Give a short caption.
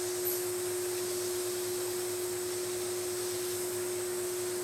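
A steady, unchanging pure tone throughout.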